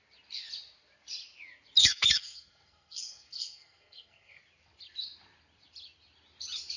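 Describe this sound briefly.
Indian ringneck parakeet calling: loud, sharp calls at intervals, some in quick clusters of three or four, with softer chirping between them.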